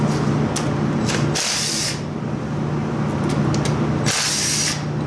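DeWalt cordless impact driver run in two short bursts, about half a second each, loosening bolts. A steady low hum runs underneath.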